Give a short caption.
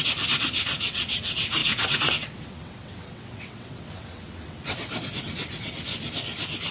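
Blue coloured pencil shading on colouring-book paper: a faint, steady scratchy rubbing of quick back-and-forth strokes.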